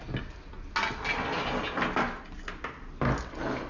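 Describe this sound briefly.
Handling noises on a grooming table.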